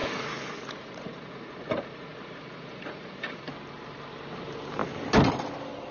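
A car hood is slammed shut with one loud bang about five seconds in, after a few light clicks and handling knocks. The engine idles faintly underneath.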